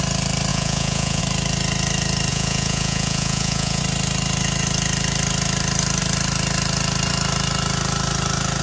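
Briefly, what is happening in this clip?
Small engine-driven water pump running steadily at an even speed.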